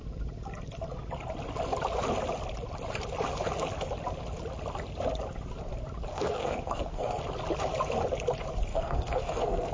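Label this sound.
water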